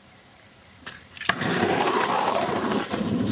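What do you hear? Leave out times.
Skateboard wheels rolling over rough concrete.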